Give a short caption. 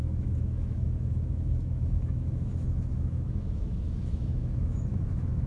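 Steady low rumble of engine and road noise heard from inside a moving vehicle as it drives along.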